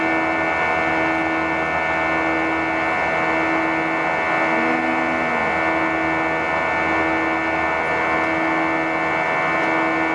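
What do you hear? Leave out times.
Airbus A320 cabin noise in the climb after takeoff.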